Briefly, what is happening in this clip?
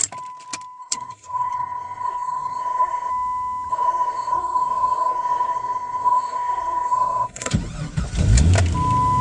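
Handling knocks and rustles as a car door is opened and someone gets in.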